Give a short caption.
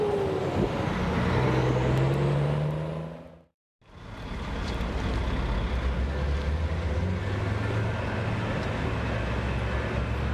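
DAF XF95 530 truck's six-cylinder diesel running with a loud, deep exhaust note as it drives.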